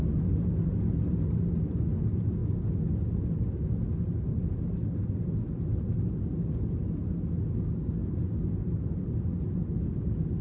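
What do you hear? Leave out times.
Airbus A321 landing, heard from inside the cabin by the window: steady engine and airflow rumble with a faint falling whine.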